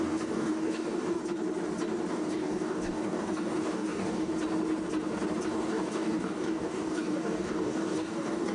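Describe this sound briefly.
Shay geared steam locomotive under way, heard from inside its cab: a loud, steady drone with a fast run of regular ticks over it.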